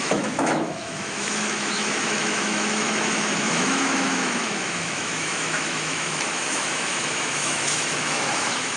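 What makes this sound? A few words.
engine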